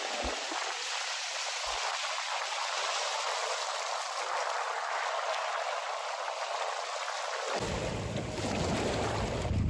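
Small sea waves washing and breaking in the shallows, a steady rush of water. From about seven and a half seconds in, wind buffets the microphone in gusts that grow louder.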